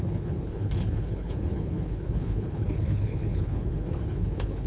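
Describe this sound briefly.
Steady low rumble inside the cabin of an Airbus A321 on the ground.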